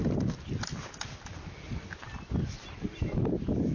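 Two sharp clicks about a third of a second apart, over gusty low rumble on the microphone.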